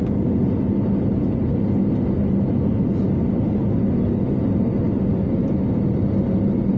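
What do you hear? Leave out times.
Aircraft engines droning steadily, heard from inside the passenger cabin, with a constant low hum underneath.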